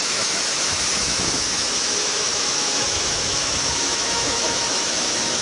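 Steady, unbroken rush of a tall waterfall pouring into a pool below.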